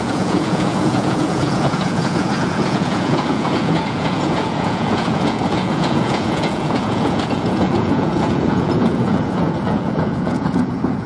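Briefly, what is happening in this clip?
Steam-hauled train approaching and passing close by, its wheels clattering over the rail joints.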